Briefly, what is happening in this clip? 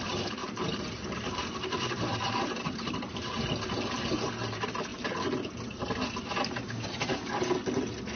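Water running steadily through a freshly refilled RV hot-water line and tap, after the hot side was drained to splice in a Shark Bite tee; the flow is pushing out trapped air.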